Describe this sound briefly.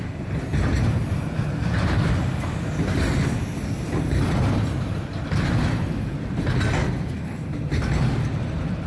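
Freight train cars rolling past at close range: a heavy rumble with repeated sharp clacks as the wheels cross rail joints.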